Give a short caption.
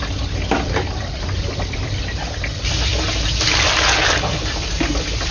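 Water pouring and splashing over pickled cucumbers in a stainless steel bowl as they are rinsed.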